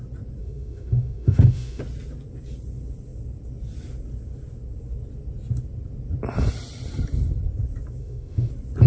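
Hands handling a plastic PC cooling fan on a desk: a few light clicks and knocks, the loudest near the end, and a short scratchy rustle about six and a half seconds in as the sticker is peeled off the fan's hub.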